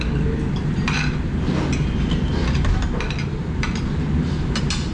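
Metal ladle and cutlery clinking against a metal hot pot and ceramic bowls and plates while soup and noodles are served: several light clinks, about a second apart, over a steady low background rumble.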